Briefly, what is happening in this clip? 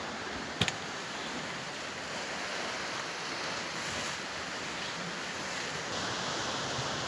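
Steady rushing noise of sea surf washing against the rocky shore.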